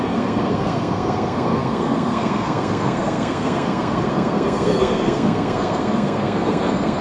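5-inch-gauge model diesel locomotive and its train of wagons running along a raised track, wheels giving a steady rolling rumble over the rails, against the general noise of a busy hall.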